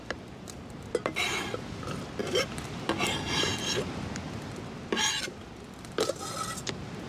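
Chef's knife scraping chopped onion off a plastic cutting board into a small stainless steel pot, in a series of short scrapes with the blade clinking against the pot several times.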